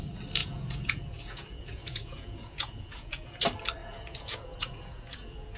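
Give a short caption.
Eating sounds.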